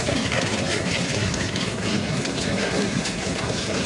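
Water splashing steadily from a fountain set in the paving of a town square.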